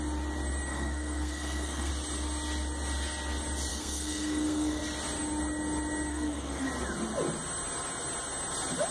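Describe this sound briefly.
AXYZ 6010 CNC router's axis drive motors whining up and down in pitch, again and again, as the gantry and spindle head traverse to the limits of each axis.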